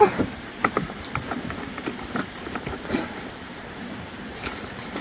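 Small stones clacking and knocking against each other as they are handled and dropped: faint, irregular clicks scattered a few to the second.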